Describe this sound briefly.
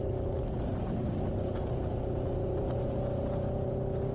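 1980 Honda CB750F's inline-four engine and exhaust while riding.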